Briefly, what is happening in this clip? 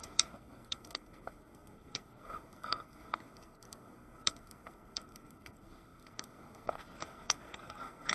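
Small campfire in a fire stand crackling, with irregular sharp pops and snaps.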